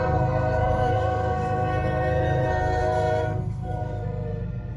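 Diesel locomotive's multi-chime air horn sounding one long blast over the low rumble of the train. The horn drops in loudness about three and a half seconds in and carries on more quietly.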